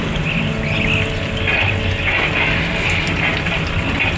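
Muscovy ducklings pecking and dabbling at feed, a patter of quick wet bill clicks that gets busier about one and a half seconds in.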